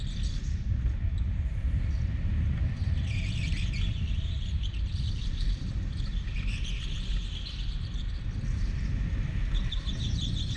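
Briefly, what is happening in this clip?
Electric go-kart tyres squealing in repeated short bursts as the kart corners on a smooth concrete floor, over a steady low rumble of the kart running.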